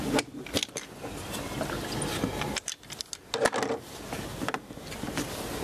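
Irregular clicks, knocks and rustling of hands and tools working on a coolant hose connection in an engine bay, close to the microphone, with brief muffled drop-outs where a hand is near it.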